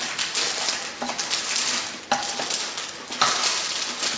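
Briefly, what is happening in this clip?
Parchment paper crinkling and rustling, with scraping, as a water bottle is pressed and pushed over it to compact muesli mixture into a baking tray.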